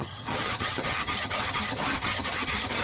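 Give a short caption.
A handsaw cutting through a thick, old wooden board in rapid, even back-and-forth strokes. The saw is an old one and slow going through the board.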